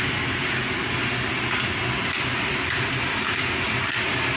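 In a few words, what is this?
pepper grinder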